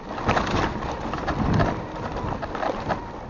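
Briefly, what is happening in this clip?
Wind buffeting an action camera's microphone on a mountain bike riding a rough dirt trail, with tyre rumble and rattling knocks from the bike over the ground.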